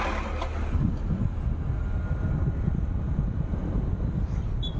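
Motorcycle riding along with its engine rumbling low under wind buffeting the microphone. A short high beep sounds near the end.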